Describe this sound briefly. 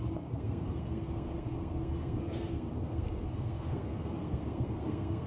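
Mitsubishi Electric escalator with metal steps running steadily upward under a rider: an even low rumble with a constant hum.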